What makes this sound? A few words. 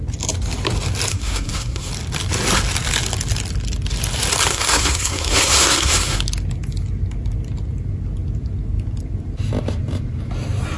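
tissue paper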